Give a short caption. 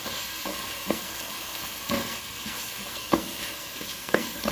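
A wooden spoon stirring ground spices into onion, garlic and tomato frying in oil in a granite-coated pot, knocking and scraping against the pot at irregular moments over a steady sizzle.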